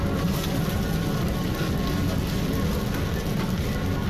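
Noodle sheets sizzling on a hot flat-top griddle, with a metal scraper scraping and clicking against the steel plate; one sharper clack near the end.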